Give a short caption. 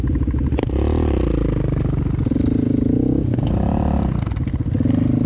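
Yamaha Raptor 700's single-cylinder four-stroke engine running as the ATV rides along, its note rising and falling with the throttle. Scattered clicks and knocks sound through it.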